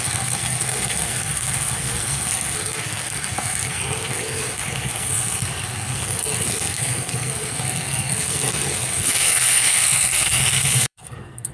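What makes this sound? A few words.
frying pan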